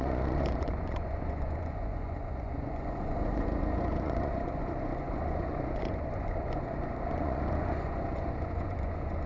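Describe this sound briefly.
A 2014 Honda NC750S's parallel-twin engine running as the motorcycle is ridden at road speed, with a steady low rumble of wind and road noise on the microphone.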